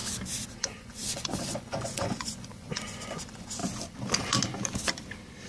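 Scattered clicks, taps and rubbing as hands press the release tabs on a Zebra printer's ribbon take-up spindle and work the part loose, with a sharper click about four seconds in.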